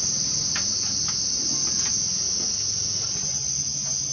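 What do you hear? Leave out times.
Steady, high-pitched chorus of insects, such as cicadas or crickets, droning without a break, with a few faint clicks.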